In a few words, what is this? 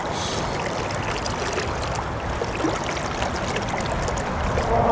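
river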